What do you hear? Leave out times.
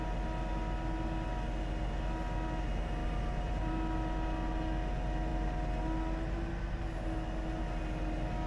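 Timber truck engine running the hydraulic pump of its truck-mounted timber crane during log unloading: a steady mechanical hum with a few held whining tones, which shift slightly as the crane moves.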